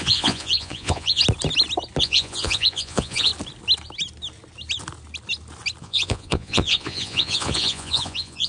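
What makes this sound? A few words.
chicks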